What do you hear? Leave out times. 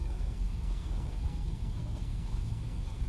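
Wind buffeting the microphone in a steady low rumble, over water rushing along the hull of a Lido 14 sailboat moving under sail.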